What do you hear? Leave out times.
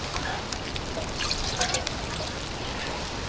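Liquid poured from a flask into a camp bowl, among scattered clinks and rustles of cookware being handled.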